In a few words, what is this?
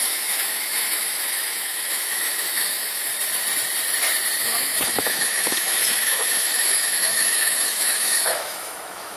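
electric motor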